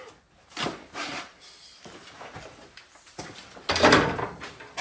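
A few brief clunks and scrapes of parts being handled in a pickup's engine bay: two short ones about a second in and a louder one about four seconds in.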